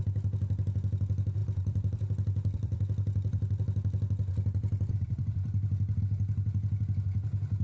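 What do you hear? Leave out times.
Modenas Kriss-100's small single-cylinder four-stroke engine idling steadily, freshly reassembled after a gearbox repair.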